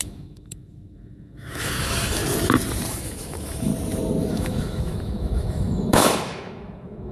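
A cylindrical firecracker goes off with a single sharp bang about six seconds in, after a few seconds of steady hissing noise while its fuse burns.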